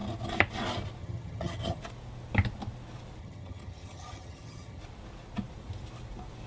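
Plastic glue bottle squeezed and its nozzle rubbed along the inside seam of a cardboard box, with a sharp knock about two and a half seconds in as the bottle is set down on the cutting mat. After that, softer sounds of fingertips rubbing the glued cardboard seam.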